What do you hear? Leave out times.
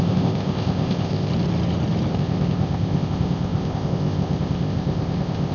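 Supercharged nitro V8 of a front-engine dragster idling steadily.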